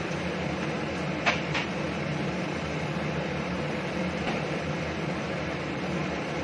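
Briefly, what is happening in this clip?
Steady mechanical hum with a hiss, broken by a few light clicks.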